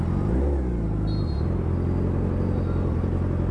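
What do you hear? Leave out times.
Suzuki Hayabusa's inline-four engine running steadily while riding.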